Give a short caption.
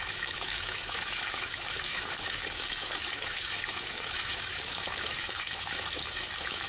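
Water gushing and splashing steadily as it streams through a clear acrylic flow-test box, pouring out of its outlet and spraying from leaking seams.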